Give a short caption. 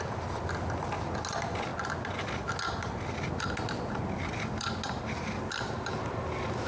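Hand tap in a T-handle holder being turned into a drilled-out bolt hole in an aluminium engine front case, cutting new threads for a Helicoil insert: irregular small clicks and scrapes from the tap and handle, over a faint steady hum.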